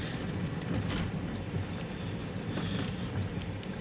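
Car engine and tyre noise heard from inside the moving car's cabin, a steady low rumble, with a short knock about a second in.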